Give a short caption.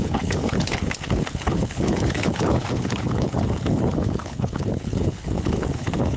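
Mountain bike riding over rough trail: a steady run of rattles and sharp knocks from the bike and its tyres over stones, under a low wind rumble on the microphone.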